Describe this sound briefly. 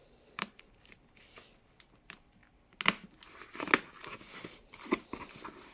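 A cardboard parcel being opened: a knife cutting its clear packing tape, the tape and cardboard tearing, and the flaps pulled back. Irregular bursts of tearing and crinkling with scattered sharp clicks.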